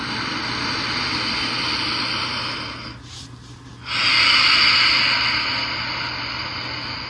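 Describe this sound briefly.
A woman's slow, deep yogic breathing close to the microphone.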